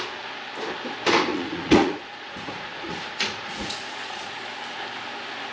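A few sharp knocks and clatters of a spoon against a stockpot as penne is stirred. The loudest knock comes about one and a half seconds in.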